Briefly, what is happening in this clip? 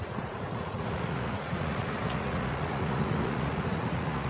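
Steady low outdoor rumble.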